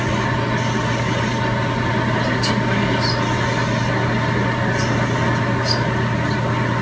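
A steady low mechanical hum with a fainter high whine above it, and a few faint ticks.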